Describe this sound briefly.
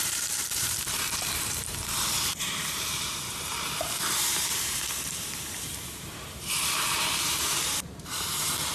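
Hot oil poured from a small pot onto chili flakes heaped on pork slices, sizzling loudly as it hits.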